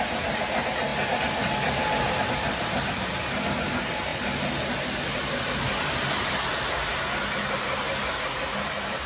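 O-gauge model trains running on a three-rail layout: a steady rolling rumble and clatter of wheels on the track, with a faint low hum under it.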